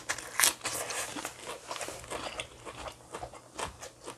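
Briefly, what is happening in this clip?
Close-miked eating: a person biting and chewing food.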